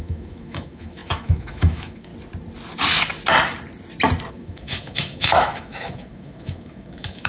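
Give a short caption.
Kitchen knife slicing peeled onions on a wooden cutting board.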